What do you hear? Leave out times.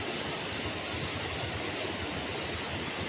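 Steady outdoor forest ambience: an even hiss with no distinct events.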